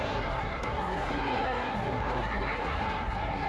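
Footsteps of a pack of runners on an indoor track, with spectators' voices shouting and talking over them.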